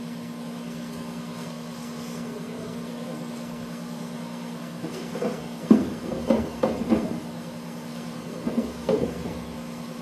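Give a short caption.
Wood lathe motor running with a steady hum while a tool works the spinning walnut blank in two long spells of loud, hissy cutting.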